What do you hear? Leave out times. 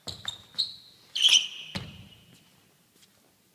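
A table tennis ball bouncing on hard surfaces, a short click with a high ringing ping each time.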